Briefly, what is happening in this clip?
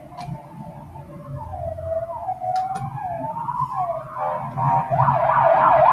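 A siren passing.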